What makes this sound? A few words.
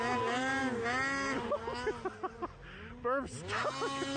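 snowmobile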